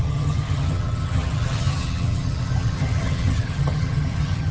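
Boat's outboard engines running steadily under way, a low drone with wind and water rushing past. A faint thin high whine comes and goes above it.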